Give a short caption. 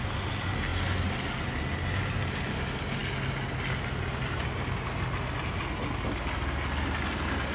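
A vehicle passes on a snow-covered road, its tyres hissing through the snow and slush.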